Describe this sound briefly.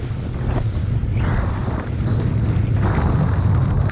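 Wind buffeting an action camera's microphone, with the rush of water and spray under a kiteboard riding over choppy sea. Several louder splashes come as the board hits chop.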